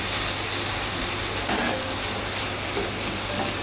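Sliced pork frying quietly in a pan as chunks of cut daikon radish are tipped in and stirred with chopsticks: a steady low sizzle, with a short clatter about two seconds in.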